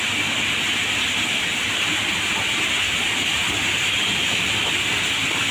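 Steady hissing ambient noise of an aquarium hall, unchanging throughout, with no distinct events.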